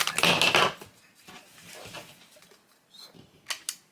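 Hard plastic of a small toy cauldron scraping and rattling as its lid is pried off, loud for about the first second. Near the end come a few sharp clicks as the toy's plastic wand taps against the cauldron.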